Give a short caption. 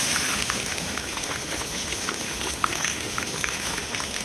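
Fountain jets spraying and falling back onto the dome and into the basin: a steady hiss of falling water with many small splashes.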